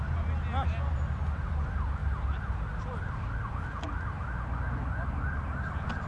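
Emergency-vehicle siren in the yelp pattern, rising and falling about three times a second, starting about one and a half seconds in, over a steady low rumble.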